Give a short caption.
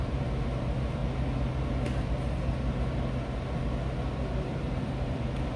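Steady low machine hum with a faint hiss, and a couple of faint clicks.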